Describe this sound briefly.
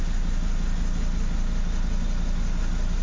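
A 2004 Mercedes Sprinter 616 CDI's 2.7-litre five-cylinder turbo diesel starts, catching right away and settling into a steady idle.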